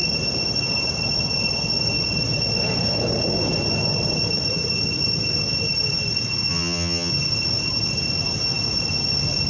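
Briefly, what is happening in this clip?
A steady high-pitched whine throughout.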